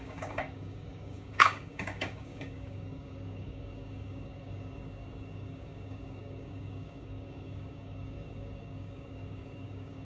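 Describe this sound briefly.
A few short knocks and clicks of kitchen handling.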